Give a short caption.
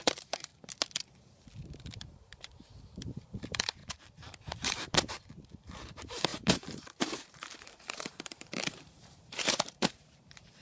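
Shoes crushing a crust of ice and snow underfoot, a long run of sharp irregular crunches.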